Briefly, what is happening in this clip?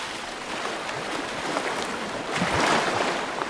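Sea water splashing and churning as a humpback whale surfaces, lifts its flukes and dives.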